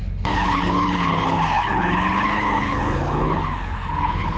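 Tyres screeching as a white Jaguar XF saloon drifts, its engine revving up and down beneath the squeal. The screech starts abruptly about half a second in and holds on.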